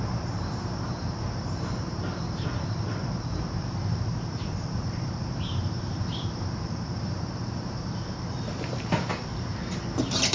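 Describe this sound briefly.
Power steering fluid poured slowly from a plastic bottle into the reservoir, a quiet trickle under a steady high-pitched whine.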